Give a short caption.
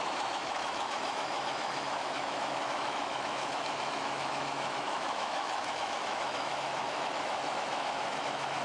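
Old Caterpillar crawler dozer's diesel engine running steadily under low throttle as the machine crawls slowly along a low-loader trailer.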